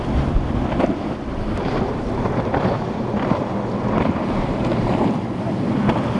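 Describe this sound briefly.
Outboard-powered center-console boats running fast through chop.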